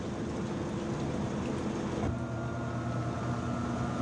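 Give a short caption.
Panasonic NA-F180P7T 18 kg washing machine in its spin cycle with a king-size comforter.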